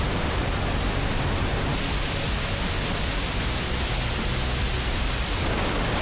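Loud analogue TV static, a steady hiss. It grows brighter about one and a half seconds in and cuts off suddenly near the end.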